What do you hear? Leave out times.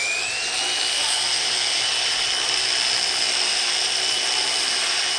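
Flexible-shaft rotary tool with a small sanding drum spinning inside a ring.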